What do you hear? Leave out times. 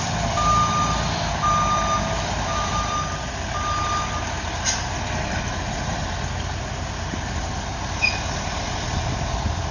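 Caterpillar 140H motor grader reversing away.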